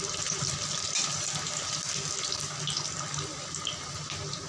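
Batter-coated fish-roe pakoras deep-frying in hot oil in a kadai: a steady sizzle with scattered small crackles and clicks as a slotted spoon turns them over.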